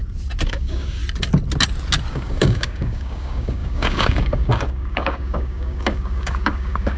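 A series of sharp clicks and knocks as gear is handled and a pickup truck's door is opened, over a steady low hum.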